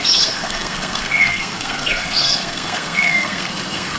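Birds calling, short chirps and brief whistles recurring roughly every two seconds, over a steady rush of running water.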